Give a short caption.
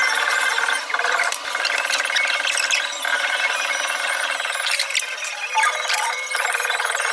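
Scattered clicks and crackles of chopsticks and food being handled against dishes over a steady whining hum.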